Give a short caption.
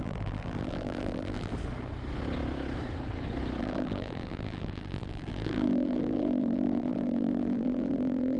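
Kawasaki dirt bike engine running as it is ridden.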